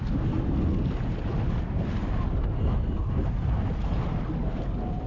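Wind buffeting the microphone on a sportfishing boat's deck, over a dense low rumble of boat and sea.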